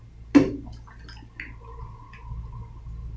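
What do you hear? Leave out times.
Wooden spatula stirring a thick mung bean and vegetable stew in a stainless steel pot.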